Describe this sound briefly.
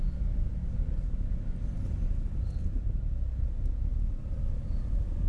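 Wind buffeting the microphone: a loud, uneven low rumble. A few faint, short high chirps come through now and then.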